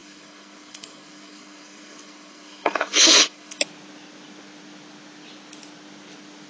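A few sharp clicks, then one loud noisy burst about half a second long, and a final click, over a faint steady hum.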